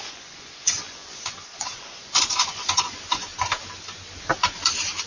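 Irregular light clicks and ticks of small metal parts being handled on a fanless mini PC's aluminium case, as a small screw on its back I/O panel is worked loose by hand.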